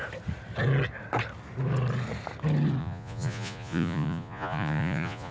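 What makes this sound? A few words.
dog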